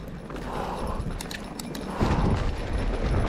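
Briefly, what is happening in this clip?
Mountain bike riding down a dry, loose dirt singletrack: tyres crunching over dirt and rocks, with irregular knocks and rattles from the bike.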